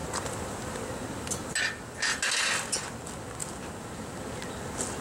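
Wooden hive frame scraping and knocking against the wooden hive box as it is worked down into place between the other frames: a cluster of short scrapes and knocks about one and a half seconds in, with a few fainter clicks around them.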